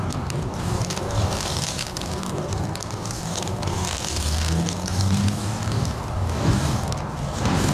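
Burning fire poi being spun, their flaming wicks whooshing in swells that rise and fade every second or so, with sharp crackling throughout.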